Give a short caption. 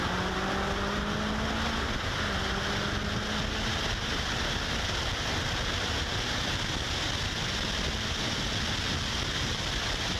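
Steady wind roar over the microphone of an open-cockpit Caterham R400 at track speed. The car's engine is faint beneath it, rising in pitch as the car accelerates.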